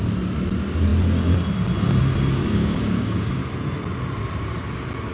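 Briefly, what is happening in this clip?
A passing vehicle's rumble.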